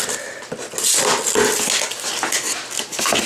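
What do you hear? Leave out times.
A sealed cardboard shipping case being slit open along its taped seam with a blade and unpacked: cardboard scraping, rustling and tearing, with irregular knocks as the boxes of trading cards are lifted out and set down.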